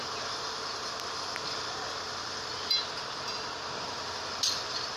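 A few sharp metallic clinks, the loudest near the end and one with a brief ring a little past halfway, over a steady hiss.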